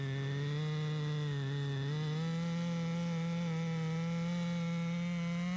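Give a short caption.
Husqvarna top-handle chainsaw idling.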